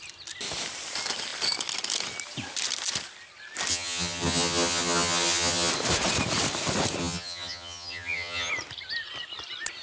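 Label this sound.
air pump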